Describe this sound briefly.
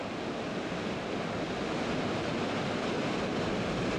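Heavy sea surf breaking and washing over volcanic rocks, swelling and easing in long surges, with wind on the microphone.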